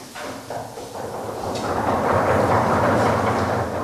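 Lecture-hall audience noise: a few scattered knocks, then a wash of sound that swells from about a second in and holds until near the end.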